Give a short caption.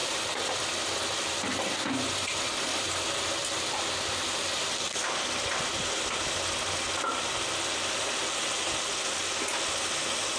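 Onion-tomato masala with freshly added spice powders frying in oil in a pressure-cooker pot: a steady sizzle broken by scattered sharp pops and spatters.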